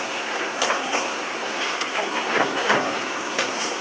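Room tone in a lecture hall during a pause: a steady hiss with a few faint scattered clicks.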